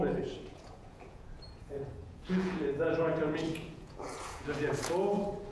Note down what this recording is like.
In the big Agora auditoire, a course of economy.